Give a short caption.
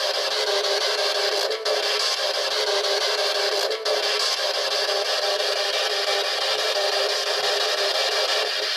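Spirit box sweeping through radio frequencies, giving steady static from its small speaker.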